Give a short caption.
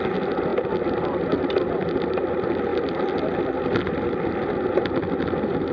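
Steady rush of wind on the microphone and road noise from a road bicycle riding at speed in a group, with a constant low hum underneath.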